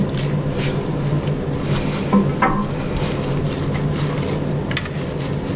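A wet sponge being pressed and squeezed in a drained toilet tank, giving irregular squelching and crackling as water dribbles out of it.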